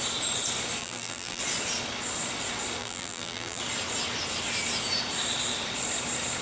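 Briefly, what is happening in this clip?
Insects chirping in rapid pulsed trains, high-pitched and steady.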